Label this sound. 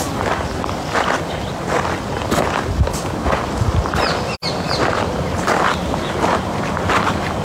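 footsteps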